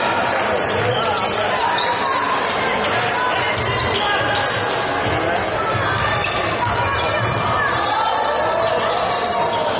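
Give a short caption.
A basketball being dribbled on a hardwood court, with short high sneaker squeaks from players cutting on the floor. The sound rings and echoes in a large arena hall.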